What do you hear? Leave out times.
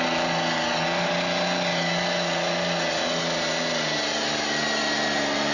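Green Deutz pulling tractor's engine running flat out under heavy load as it drags the weight sled down the track, with a steady high whine over the engine note.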